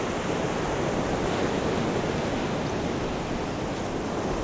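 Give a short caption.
Ocean surf breaking and washing up the beach, swelling and easing with each wave.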